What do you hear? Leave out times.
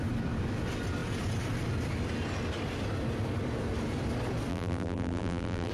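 Loaded double-stack intermodal container cars rolling past close by: a loud, steady rumble and clatter of steel wheels on the rails, with a few brief high-pitched wheel squeals.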